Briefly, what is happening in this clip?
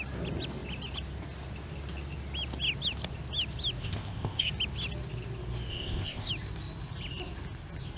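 Ducklings peeping.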